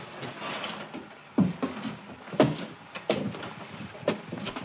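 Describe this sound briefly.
Footsteps of high-heeled shoes climbing stairs.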